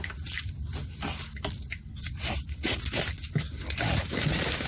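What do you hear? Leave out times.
Small wood campfire crackling: faint, irregular snaps and pops from burning wood and embers.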